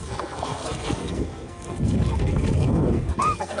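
Wind buffeting the microphone out on open water, a low rumble that swells into a strong gust about two seconds in.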